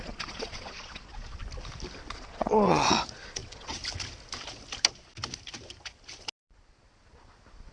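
A fish is netted from the water and lifted into a rowboat. There is splashing, then a run of sharp knocks and clatter as the landing net and flapping fish hit the boat floor. A short voice exclamation comes about three seconds in, and the sound cuts out briefly near the end.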